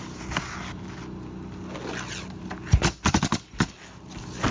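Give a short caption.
Pneumatic coil roofing nailer driving nails through asphalt shingles: sharp shots fired in quick runs of several, again and again, over a steady low hum.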